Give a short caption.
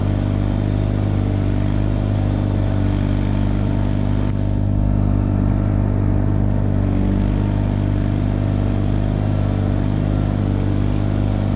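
Garden tractor engine running loudly and steadily at a constant speed, its pitch holding level throughout.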